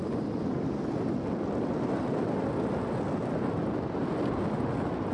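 Wind buffeting the camera microphone on open lake ice: a loud, steady low rumbling rush.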